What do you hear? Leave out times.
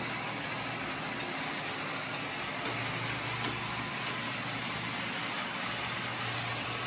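OO gauge model train running round the layout: a steady mechanical hum with a few faint clicks.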